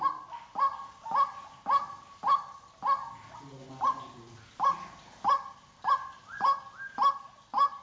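White-breasted waterhen giving its harsh "kru-ak" call over and over, about two calls a second. This is the monotonous daytime call used as a trapping lure.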